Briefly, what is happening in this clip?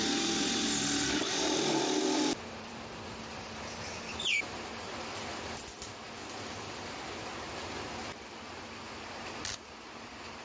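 Electric drill running as it bores holes through the rusted sheet-steel floor of a Vespa scooter chassis; its motor whine shifts slightly as the bit bites.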